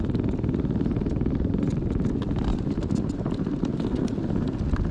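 Plastic sled sliding and scraping over snow as it is towed behind a homebuilt electric tracked snow bike: a steady, low-heavy rushing noise with many scattered clicks and knocks.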